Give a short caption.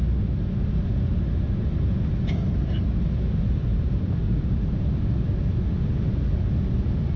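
Steady low rumble of jet engine and airflow noise inside the cabin of an Embraer E175 in flight, heard from a seat beside the wing and its General Electric CF34 turbofan.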